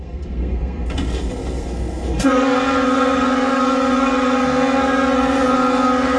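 Train rumbling along the track, the low running noise building over the first couple of seconds, then the train's horn sounds one long steady blast from about two and a half seconds in, a warning as it nears a level crossing with a car approaching.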